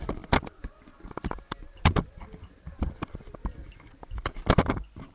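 Handling noise of a handheld webcam being moved about: irregular knocks, bumps and rubs against its microphone, with the loudest clusters about two seconds in and again about four and a half seconds in.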